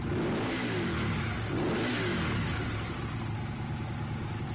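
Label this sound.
motorcycle engine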